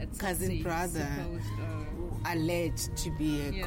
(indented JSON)
{
  "title": "Bat Centre, South Beach, Durban, South Africa - don't say a word...",
  "date": "2009-02-22 14:35:00",
  "description": "Faith is full of stories...\nrecorded during the Durban Sings project",
  "latitude": "-29.86",
  "longitude": "31.03",
  "altitude": "5",
  "timezone": "GMT+1"
}